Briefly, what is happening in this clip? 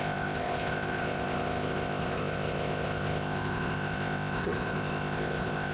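County Line hydraulic log splitter's small gas engine running steadily.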